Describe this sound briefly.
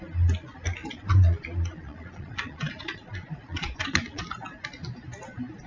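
Typing on a computer keyboard: runs of quick keystroke clicks.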